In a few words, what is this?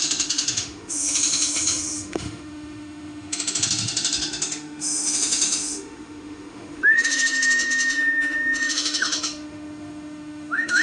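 sparrow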